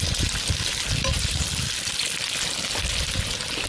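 Bacon sizzling and popping in a cast-iron skillet, with a few knocks of metal tongs against the pan near the start.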